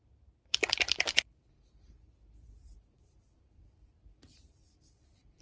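Plastic bottle of Anessa sunscreen milk shaken hard for under a second, a rapid rattle of about nine strokes. Then faint rustles and light clicks of the bottle being handled.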